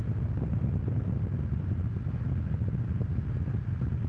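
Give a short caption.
Steady low rumble of road and wind noise from a car travelling at high speed, close to 95 mph.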